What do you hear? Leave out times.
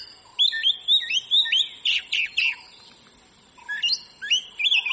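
Oriental magpie-robin singing.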